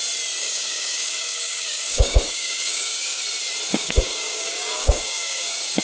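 Angle grinder with a sanding disc running with a steady high whine as it sands the wooden slats of an old bed headboard. Several sharp knocks come at irregular intervals through the second half.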